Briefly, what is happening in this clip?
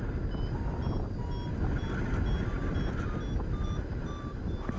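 Strong wind buffeting the microphone during a paraglider flight, with a variometer giving short, rapid beeps that shift in pitch, its climb signal as the glider gains height.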